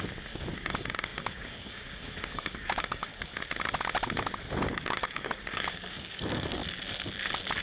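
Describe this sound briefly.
26-inch mountain bike ridden over snow, picked up by a handlebar-mounted camera: a dense crackling and rattling of jolts, knobby tyre on snow and wind on the microphone.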